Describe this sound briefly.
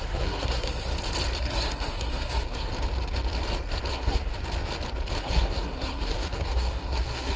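Wind rushing over the microphone with road and tyre noise from a Piaggio MP3 500 scooter riding at road speed, a steady low rumble and hiss.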